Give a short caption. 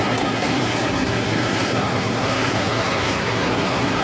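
Boeing 727-264F freighter's three Pratt & Whitney JT8D jet engines running at low power as it taxis, a rushing drone with turbine whine.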